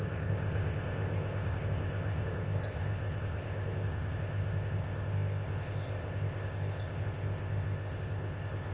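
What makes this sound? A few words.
utensils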